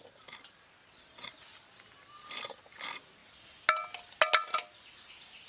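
Aluminium cooking bowl clinking, with two loud strikes about three and a half seconds in that ring briefly. Before them come softer clicks and crunches as dried fish is cut on a boti blade.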